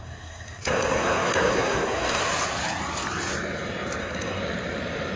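Propane torch lit with a sharp click about half a second in, a second click just after, then burning with a steady hiss as it is held to campfire kindling.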